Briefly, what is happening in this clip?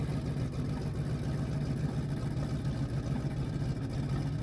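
A steady mechanical drone, broken by a short drop-out.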